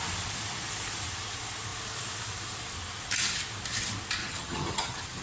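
Wet chopped spinach steaming and sizzling in a hot aluminium pot on a gas stove: a steady hiss, then a run of sharper crackles and pops starting about three seconds in.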